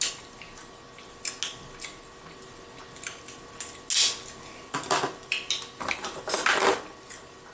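Close-up eating sounds from king crab legs: shell clicking and cracking as it is pulled apart by hand, and meat being bitten and sucked out. A scatter of small cracks is followed by a louder cluster of them between about three and a half and six and a half seconds in.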